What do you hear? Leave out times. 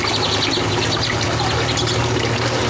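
Honeybees buzzing at the hive entrance, a steady hum.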